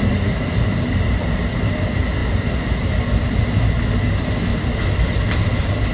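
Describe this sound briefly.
Amtrak Northeast Regional passenger train running through a tunnel, heard from inside the rear car. The wheels on the rail make a steady rumble under a constant high tone.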